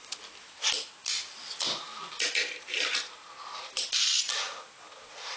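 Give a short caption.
Fingerboard being flipped, popped and landed on a wooden tabletop and ground along a small metal rail: a quick run of sharp clacks of the deck and trucks hitting the wood, with short metallic scrapes and wheel rolls between them.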